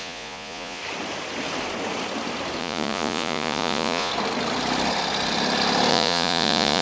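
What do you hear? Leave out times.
Ural motorcycles' boxer-twin engines running while the bikes ride through water, with splashing noise.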